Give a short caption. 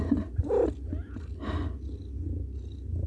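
Mother cat purring steadily as her kittens nurse.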